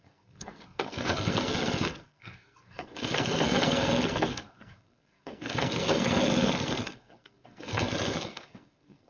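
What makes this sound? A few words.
sewing machine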